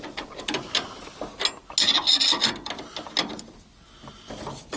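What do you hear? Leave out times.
Wrench ratcheting in irregular runs of clicks as a bolt is turned in to fasten a steel bracket to a truck frame, with light metal-on-metal clinks.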